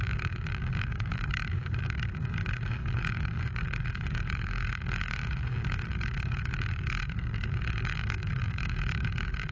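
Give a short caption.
Steady wind buffeting and road rumble on a camera travelling with a bicycle at racing speed, with tyre noise on the asphalt and no changes throughout.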